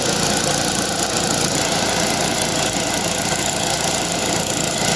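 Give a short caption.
Small engine running steadily at one speed, with the steady hiss of a rail-welding preheating burner.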